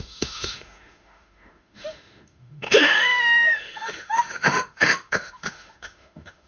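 Human vocal sounds: a brief high-pitched cry about two and a half seconds in, then a string of short, sharp vocal bursts.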